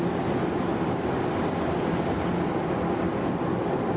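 Ferrari FF's V12 engine running steadily under a low, even hum, mixed with tyre and wind noise, heard inside the cabin while cruising at a steady high speed.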